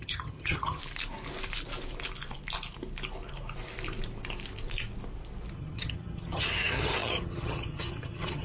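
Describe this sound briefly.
Close-miked eating sounds: wet chewing and smacking of fried rice and chicken curry eaten by hand, with many small clicks and squelches as rice is kneaded into gravy, over a low steady hum.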